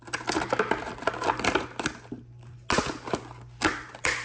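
Thin clear plastic display box handled and flexed in the hands, its walls crackling and clicking, with a few sharper snaps in the second half.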